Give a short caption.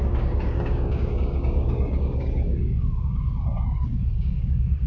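Steady low rumble of city street traffic.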